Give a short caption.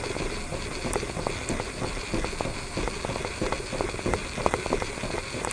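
Footsteps walking on a hard concrete corridor floor: a soft, irregular patter of steps and small taps.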